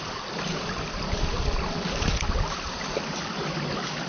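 Shallow creek water running and rippling over a gravel bed, with a low rumble from about one to three seconds in and a single sharp click a little after two seconds.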